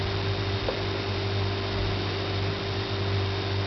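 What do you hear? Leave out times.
Steady low hum with an even faint hiss and no distinct events.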